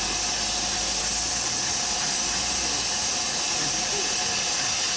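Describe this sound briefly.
Steam locomotive giving off a steady hiss of escaping steam.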